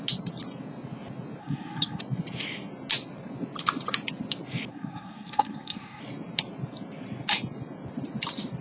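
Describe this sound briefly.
Hand dental scaler clicking and scraping against a lower molar inside the mouth: faint, irregular sharp clicks.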